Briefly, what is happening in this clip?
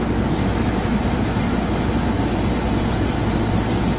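Steady, unchanging mechanical drone with hiss, like a running engine or machine.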